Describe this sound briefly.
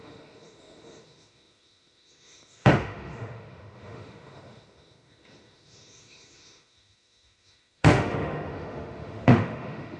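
Distant artillery shells exploding on a wooded hillside.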